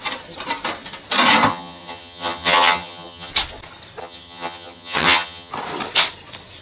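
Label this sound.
rooster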